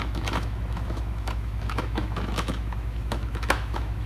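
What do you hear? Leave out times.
Siberian huskies chewing and licking ice cubes in a plastic kiddie pool: irregular crunching and clicking of ice, over a steady low hum.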